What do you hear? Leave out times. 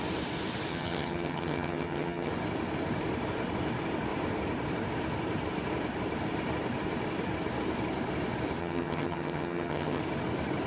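Steam locomotive during shunting, its steam hissing steadily and loud.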